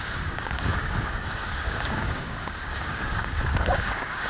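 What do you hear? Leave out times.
Kiteboard skimming over choppy sea, with wind buffeting the head-mounted camera's microphone and water hissing off the board.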